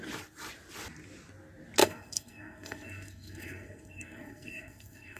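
A hand rubbing and scraping damp mud and loose soil in the fire opening of a clay stove, with one sharp click about one and a half seconds in. From about halfway through, a bird chirps in short repeated calls, roughly twice a second.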